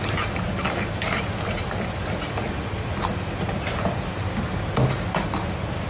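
Metal spoon stirring thick pav bhaji masala in a kadai, with soft scraping and irregular clicks of the spoon against the pan; a few sharper taps come near the end.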